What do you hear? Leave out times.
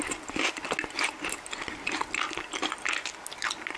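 Close-miked chewing of chocolate.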